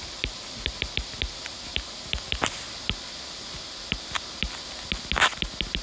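Stylus tapping and clicking on a tablet screen during handwriting: irregular sharp ticks a few times a second, coming quicker in a short cluster near the end.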